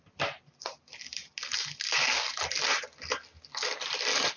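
Wrapper of a 2017-18 Upper Deck Series 1 hockey card pack being torn open and crinkled by hand: a run of crackly rustles, loudest in the middle.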